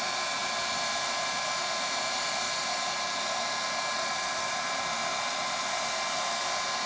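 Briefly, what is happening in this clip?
Model helicopter's gas turbine engine running with a steady high whine over a hiss, several even tones held without change.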